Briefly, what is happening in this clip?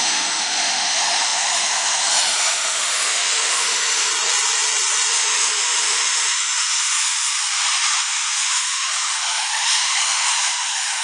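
Radio-controlled model jet in F-16 style, its engine giving a steady, loud rushing hiss as it hovers nose-up close to the ground, the tone sweeping up and down as the model shifts about.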